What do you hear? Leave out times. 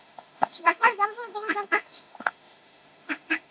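Farm birds calling in short runs of repeated notes.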